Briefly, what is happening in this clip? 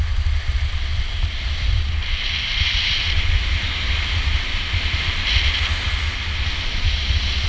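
Wind buffeting the microphone, under the hiss and scrape of skis sliding over snow.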